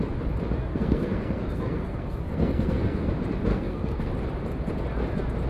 內湖區湖濱里, Taipei City - Fireworks sound
Very many people in the park, Distance came the sound of fireworks, Traffic Sound
Please turn up the volume a little. Binaural recordings, Sony PCM D100+ Soundman OKM II